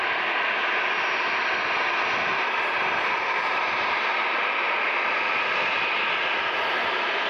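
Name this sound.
jet engine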